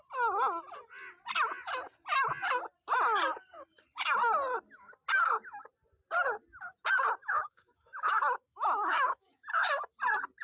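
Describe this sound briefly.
Grey francolins calling.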